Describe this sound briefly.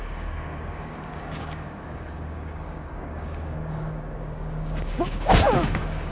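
A low, sustained drone of a dramatic TV underscore.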